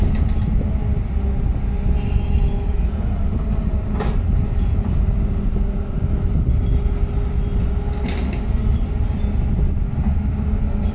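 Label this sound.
excavator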